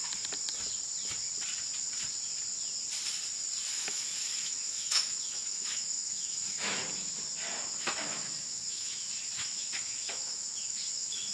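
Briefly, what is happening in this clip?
Steady high-pitched insect chorus.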